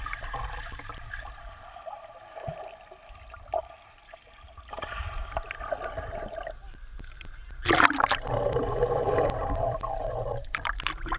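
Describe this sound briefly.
Muffled underwater rumble and bubbling as swimmers dive and kick in a swimming pool, heard through an underwater camera's housing.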